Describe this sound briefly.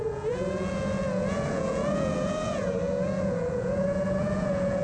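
Model airplane's motor and propeller, heard from the plane's onboard camera.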